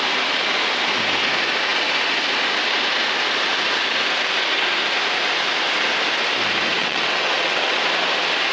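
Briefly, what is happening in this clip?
Steady rush of airflow and engine noise from a Zenith STOL CH 750 light sport aircraft in level flight, an even roar with a faint low engine hum beneath.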